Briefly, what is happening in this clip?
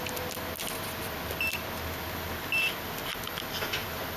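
Scattered clicks of buttons being pressed on an OWON HDS1022M-N handheld oscilloscope-multimeter as it is switched into multimeter mode.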